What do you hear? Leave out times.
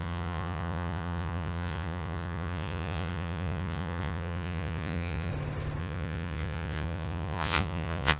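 Honda NC750X parallel-twin engine idling steadily while the motorcycle stands in traffic.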